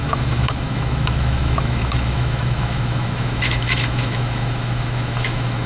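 A few sharp clicks and light taps, the two loudest near the start about a second apart and fainter ones scattered after, over a steady low hum.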